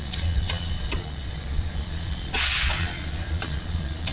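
Computer keyboard keys clicking one at a time as a word is typed, about half a dozen separate keystrokes, over a steady low hum. About two and a half seconds in there is a short, louder burst of hiss.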